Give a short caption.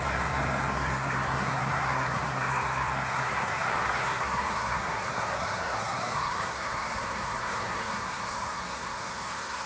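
Outdoor ambience: a steady rushing hiss.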